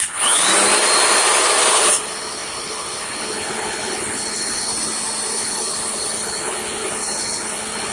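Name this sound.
hair dryer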